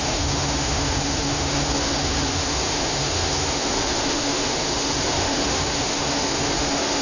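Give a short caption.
A 10-ton recirculating paddy dryer running, its hot-air blower fans and LPG gas burners making a steady rushing hiss over a low hum.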